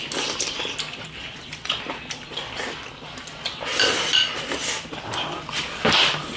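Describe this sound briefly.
Chopsticks clicking and scraping against rice bowls as two people eat.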